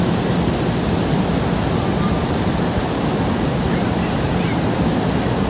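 Steady rushing noise of a sudden, strong wind-and-rain storm blowing in.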